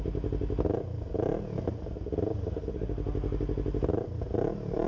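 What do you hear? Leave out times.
Sport motorcycle fitted with a Tiger aftermarket exhaust, one sized for a 600 cc bike, started on its electric starter: a brief whir.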